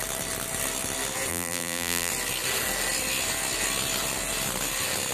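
Bosch GWS 060 corded angle grinder with a grinding disc running against a steel angle bar, a steady grinding noise as the disc strips the top layer of the metal down to bare steel.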